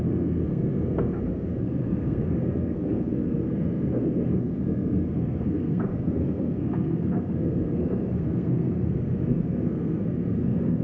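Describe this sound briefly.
Running noise heard inside a passenger train pulling out of a station.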